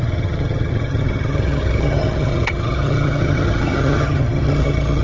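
Motorcycle engine running steadily while being ridden, with a single sharp click about halfway through.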